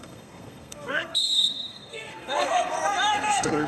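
Spectators yelling and shouting in an arena crowd, with one short, loud, high whistle blast about one and a half seconds in.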